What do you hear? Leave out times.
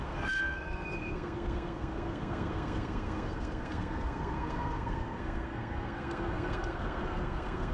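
Wind and road noise from riding a fat-tire e-bike, with a faint motor whine that drifts slowly up and down in pitch.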